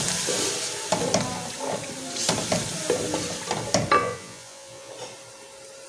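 Wooden spoon stirring and scraping round an aluminium pot of onions and garlic-ginger paste sizzling in oil with a little added water. The stirring strokes stop about three and a half seconds in and it goes quieter.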